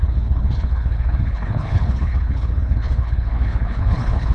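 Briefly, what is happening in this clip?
Heavy truck's diesel engine running hard under load while its wheels spin in deep snow.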